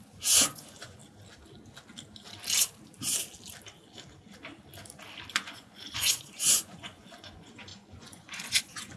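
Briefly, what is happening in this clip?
Close-miked eating sounds: japchae glass noodles being slurped in a series of short, sharp bursts, with chewing and chopsticks clicking against a bowl.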